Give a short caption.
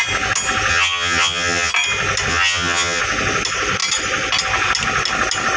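Hammer blows on a chisel against the steel track shoes of an excavator's crawler track.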